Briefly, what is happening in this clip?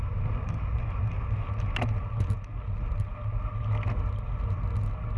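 Wind rushing over the microphone of a road bike at racing speed, a heavy steady rumble, with the hum of tyres on asphalt and many scattered clicks and rattles from the bike.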